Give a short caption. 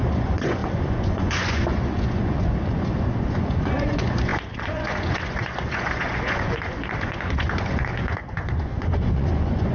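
Rifles being slapped, caught and struck by hand during army drill team rifle drill: a string of sharp, separate clacks.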